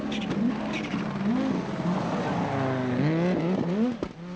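Audi Sport Quattro S1 rally car's turbocharged five-cylinder engine revving hard, its pitch rising and falling over and over through the gears, then climbing steeply about two and a half seconds in as the car accelerates away. A single sharp crack about four seconds in.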